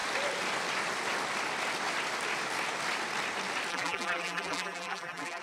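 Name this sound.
audience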